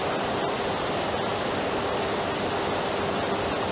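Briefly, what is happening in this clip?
Airborne onboard-camera audio from an electric RC Spitfire: a steady rush of wind over the camera with the faint drone of the motor and propeller underneath, its pitch shifting slightly.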